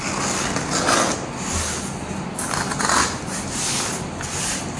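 Packing tape on a cardboard box being slit open with a small handheld cutter, with scraping and rubbing against the cardboard; the louder strokes come about a second in and about three seconds in.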